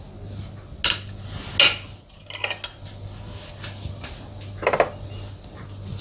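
A few light clinks and knocks of metal kabab skewers and a dish being handled, the loudest about one and a half seconds in, over a faint low hum.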